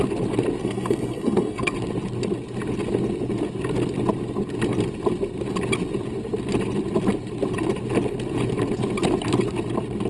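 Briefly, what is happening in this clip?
Steady rumble and rattle of a wheelchair's wheels rolling over a dirt forest trail, heard through a camera mounted on the chair, with a constant patter of small clicks from grit and pine debris under the tyres.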